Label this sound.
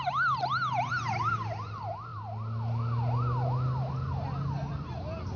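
siren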